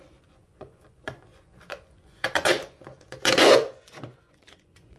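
Cardboard and clear plastic retail packaging being handled and pulled open by hand: a few light clicks, then several short scraping rustles, the loudest about three and a half seconds in.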